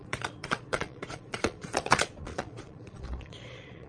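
A tarot deck being shuffled by hand: a quick, irregular run of card clicks and slaps that stops shortly before the end.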